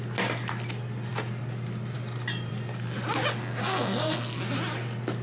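Soft-sided carry-on bag set down on a luggage rack with a knock, followed by handling clicks and then its zipper being pulled open in a few rasping strokes. A steady low hum runs underneath.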